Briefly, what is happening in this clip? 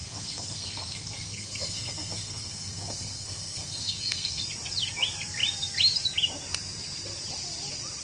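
Chickens clucking.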